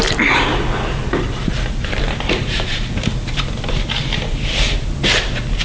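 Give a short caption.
Handling sounds of a vinyl LP and its cardboard sleeve: scattered rustles and light knocks.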